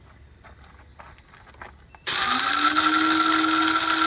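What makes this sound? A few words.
coffee grinder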